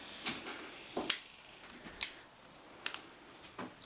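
Metal carabiner clicking and clinking as gloved hands work a knotted cord loop onto it: about six separate sharp clicks, irregularly spaced.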